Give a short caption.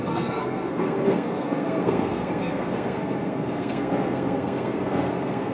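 Steady engine and road drone heard from inside a moving vehicle, with a constant low hum, and people talking in the background.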